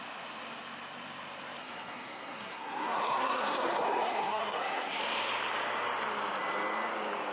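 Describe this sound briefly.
Road traffic on a wet road: steady tyre hiss and engine noise.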